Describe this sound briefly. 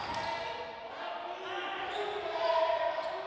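Live basketball game sound in a gym: a ball dribbling on the hardwood under indistinct shouts from players and spectators.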